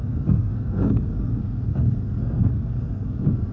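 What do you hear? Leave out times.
Steady low rumble of gusty wind and rain against a car, with the windshield wipers sweeping across the glass.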